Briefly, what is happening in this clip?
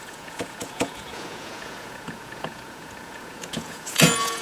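Pliers clamped on a stuck pin in a cast-iron eyelet press are yanked.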